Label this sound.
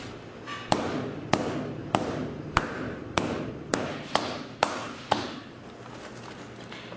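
knocking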